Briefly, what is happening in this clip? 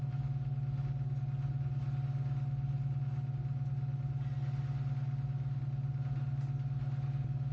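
Steady low hum like a motor or fan running, unchanging throughout.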